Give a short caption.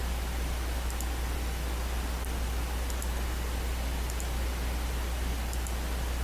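Computer mouse buttons clicking, about a dozen short clicks scattered irregularly, several in quick press-and-release pairs. Under them runs a steady low electrical hum and hiss from the recording.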